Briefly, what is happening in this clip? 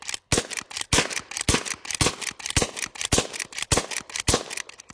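Henry Garden Gun, a lever-action .22 LR smoothbore, rapid-fired with CCI #12 shotshells.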